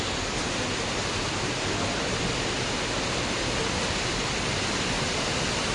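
Steady hiss of heavy rain falling, together with floodwater rushing over a road.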